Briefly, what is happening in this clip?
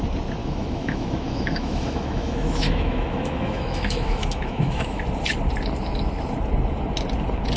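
Road noise heard inside a car's cabin while it drives slowly on a rough, patchy road: a steady low rumble of tyres and engine, with scattered small clicks and ticks.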